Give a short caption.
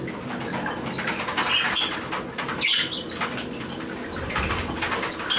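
A few short chirps from small pet birds, scattered through, over light fluttering of wings.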